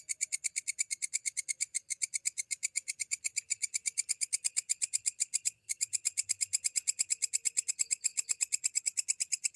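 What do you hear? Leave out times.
Walang kecek katydid stridulating: a loud, fast run of sharp high-pitched ticks in long trains, breaking off briefly a few times.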